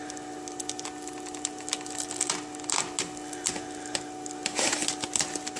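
Plastic vapor barrier of a BMW E46 door being peeled away from its sticky black butyl tape, crackling and crinkling, with a few sharp snaps about halfway through and again near the end.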